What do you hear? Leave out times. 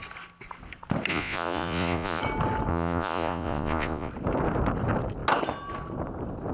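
AR-15 rifle firing a string of shots.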